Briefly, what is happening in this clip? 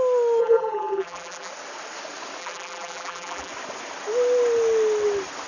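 Mountain stream running over rocks, a steady rush of water. Over it, two long drawn-out calls, each one tone that sags slightly in pitch.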